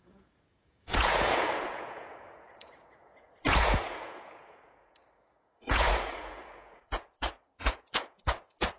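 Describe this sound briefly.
Glock 19 9mm pistol firing at a target.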